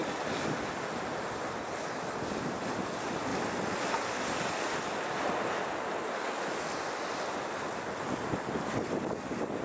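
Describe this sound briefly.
Small sea waves washing and swirling over shoreline rocks, a steady wash of surf, with wind on the microphone.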